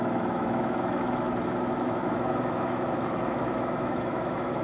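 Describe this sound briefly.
Small DC electric motor driving an AC generator, running with a steady hum while loaded by a floodlight bulb.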